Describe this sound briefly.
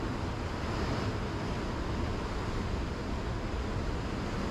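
Rough sea surf breaking and washing over rocks, a steady, loud churning noise.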